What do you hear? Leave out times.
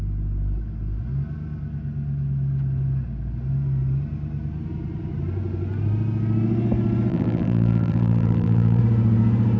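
1989 Ford F-250's bored 351 Windsor V8 with GT40 iron heads and a Comp Cams XE254 flat-tappet cam, breathing through shorty headers and a Flowmaster 40 series exhaust, running at low speed under light throttle as the truck drives slowly up close.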